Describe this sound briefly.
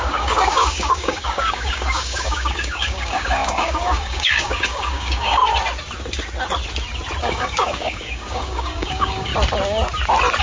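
A flock of chickens clucking and calling in scattered short calls while they feed, over a steady low rumble.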